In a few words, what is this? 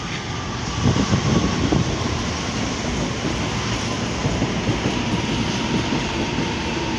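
train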